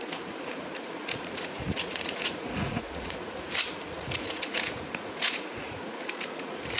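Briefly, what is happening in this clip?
A 3x3x3 Rubik's cube being speedsolved: plastic layers clicking as they are turned in quick runs of turns, with short pauses between runs. A faint steady hum lies under it.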